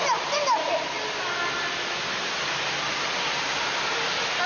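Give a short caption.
Steady rushing of water in a penguin pool's circulation, an even noise throughout.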